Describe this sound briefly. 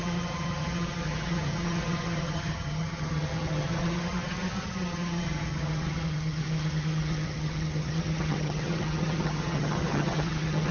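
Quadcopter's electric motors and propellers whining steadily as it flies, the pitch wavering slightly as it manoeuvres, with a few brief low rumbles of wind on the microphone.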